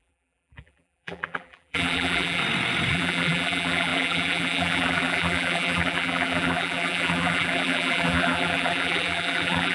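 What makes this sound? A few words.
lathe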